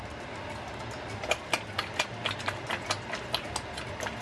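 Irregular sharp crackles and clicks, several a second, as palm oil is squeezed from a plastic bottle into a saucepan on the stove, over a steady low hum.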